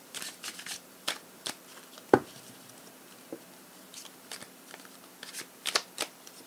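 Tarot cards being handled and drawn: scattered light card snaps and taps, with sharper taps about two seconds in and again near the end.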